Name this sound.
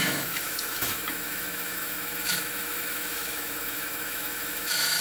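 wood lathe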